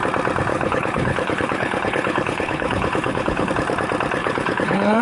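A small engine idling with a fast, even chugging. Near the end a louder rising tone comes in over it.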